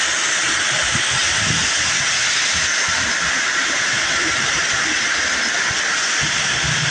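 Toy electric trains running on tubular metal track: a steady whirring hiss of wheels and motors, with faint low rumbles.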